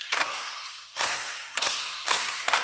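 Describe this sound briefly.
XM1014 gel blaster shotgun's action being cycled by hand, ejecting its shells.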